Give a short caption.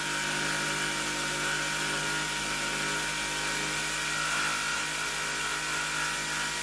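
DeWalt jigsaw running steadily at speed, its blade cutting down through the wooden panel of an aquarium canopy; she thinks the blade went through a nail in the wood.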